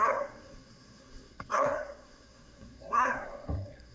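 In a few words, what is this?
dog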